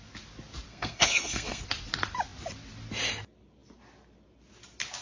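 Two dogs play-fighting at close range: scuffling and heavy breathing with a few short, high squeaks. About three and a half seconds in the sound cuts off to something much quieter.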